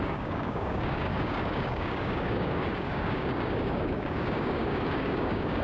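Wind buffeting the camera microphone while a Yamaha Exciter motorcycle rides along at steady speed, with the engine and road noise as a steady rumble underneath.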